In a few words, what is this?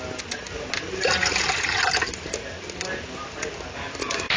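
boiling pot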